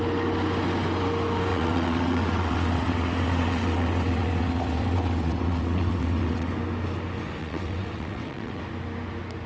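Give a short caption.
Diesel train of the Watarase Valley Railway running past and pulling away.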